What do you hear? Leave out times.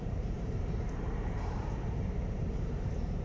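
A vehicle engine running steadily with a low rumble, heard from inside a car's cabin.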